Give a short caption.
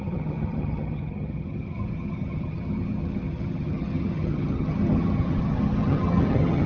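Comeng electric suburban train pulling into the platform and braking to a stop, its motor whine falling in pitch.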